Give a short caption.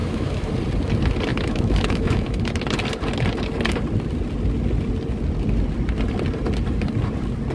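Heard from inside a car driving on wet roads in rain: a steady low rumble of tyres and engine, with scattered ticks of rain striking the windshield.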